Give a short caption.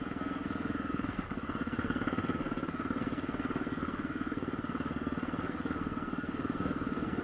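Off-road motorcycle engine running steadily under way, heard from the handlebars.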